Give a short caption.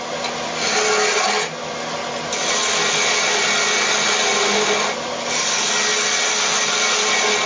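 A gouge cutting the inside of a spinning Siberian elm bowl on a wood lathe: a steady, rough hissing cut over the lathe's steady hum.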